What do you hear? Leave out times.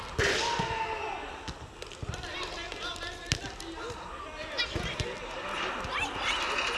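Players' voices and shouts across a sand volleyball court, broken by the sharp slaps of a volleyball being hit.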